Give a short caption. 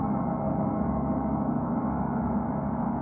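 Several large gongs played together in a gong bath, making a continuous wash of overlapping sustained tones. It swells as fresh strokes come in.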